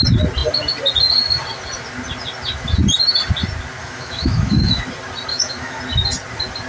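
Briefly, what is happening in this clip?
Domestic canaries chirping in quick runs of short, high notes. A few low rustling thumps come through.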